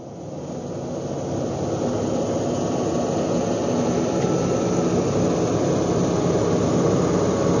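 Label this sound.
machine engine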